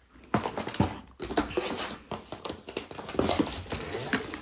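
Cardboard kit boxes and packaging being handled: a couple of sharp knocks about half a second and a second in, then irregular rustling with small taps.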